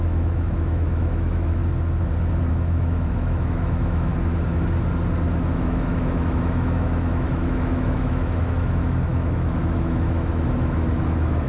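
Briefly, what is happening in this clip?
Cessna 150's four-cylinder Continental O-200 engine and two-blade propeller droning steadily in flight, heard from inside the cabin.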